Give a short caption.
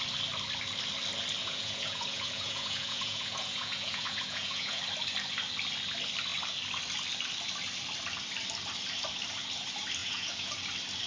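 Water pouring steadily from a barrel filter's outlet pipe into a shallow fish pond, splashing on the surface.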